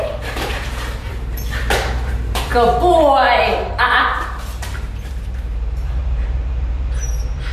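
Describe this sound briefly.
Short wordless voice sounds in two spells.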